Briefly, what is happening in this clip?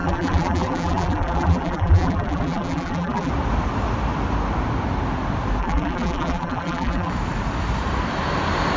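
Steady road traffic, cars and trucks passing on a busy road.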